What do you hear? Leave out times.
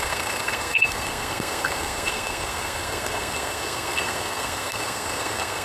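Steady outdoor hiss.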